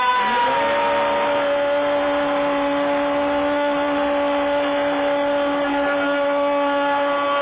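A long drawn-out 'yaaam' toast cry held on one steady note, the start of a yam seng cheer. A higher voice fades away in the first second or two.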